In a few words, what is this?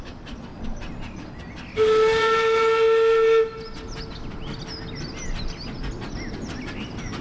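steam locomotive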